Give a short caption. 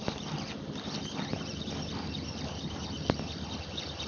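Fishing reel being cranked to bring in a small hooked fish on a bent rod, with a few sharp clicks.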